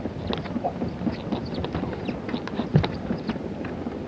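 Ski-area magic carpet conveyor belt running under skis: a steady low rumble with irregular light clicks and one louder knock about three seconds in.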